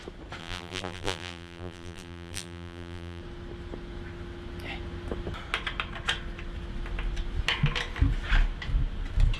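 Irregular small clicks and taps of tools and bicycle parts being handled during road-bike assembly, over a faint steady hum, with a few heavier low thumps near the end.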